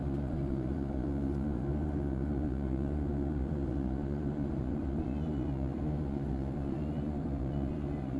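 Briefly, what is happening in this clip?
Steady, deep cabin drone of a Southwest Airlines Boeing 737 in flight: engine and airflow noise heard from inside the cabin at a window seat over the wing.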